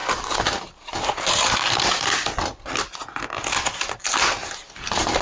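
Cardboard mailer being torn open and unfolded by hand: a long rip of cardboard about a second in, among shorter tearing, rustling and crackling noises and a few sharp clicks as the flaps are pulled back.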